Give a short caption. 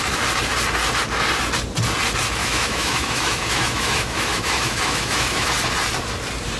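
Scrub sponge rubbing steadily back and forth over a glass-ceramic electric stovetop coated in cleaning paste, working off grime softened by the soak.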